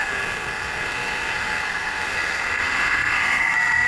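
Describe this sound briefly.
Wind rushing over the camera microphone in paraglider flight, steady throughout, with a high whistle that wavers up and down in pitch.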